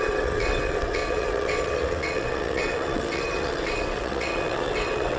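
Garden-scale model train running past, a long string of tank cars rolling on outdoor track. There is a steady running hum with a light, regular clicking about twice a second.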